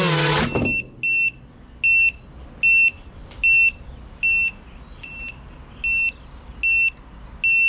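FPV quadcopter's motors whining, then cutting off abruptly about half a second in as the drone lands and stops. After that the drone's onboard buzzer beeps repeatedly, a short high beep every three-quarters of a second or so.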